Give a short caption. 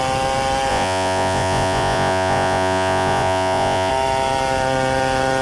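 Stihl 070 two-stroke chainsaw running near full throttle while ripping lengthwise through a log in a freehand milling cut.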